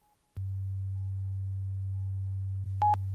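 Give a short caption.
Videotape countdown leader.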